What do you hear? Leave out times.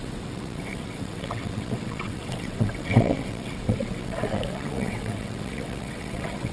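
Double-bladed kayak paddle dipping into calm river water, with light splashes and drips from the strokes.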